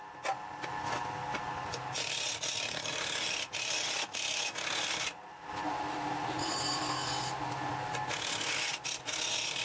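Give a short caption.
Wood lathe with a large wooden vase blank.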